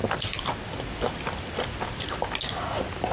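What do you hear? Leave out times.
Crisp crackers being bitten and chewed close to the microphone: runs of sharp crunches separated by short pauses.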